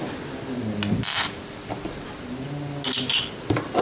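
Seashells clicking and scraping against each other and the table as they are picked up and handled: a short scrape about a second in, then a quick cluster of sharp clicks about three seconds in.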